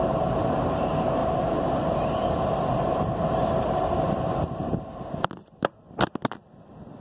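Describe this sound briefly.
Steady machinery hum with a constant mid-pitched tone over wind and outdoor noise, with two brief rising whines.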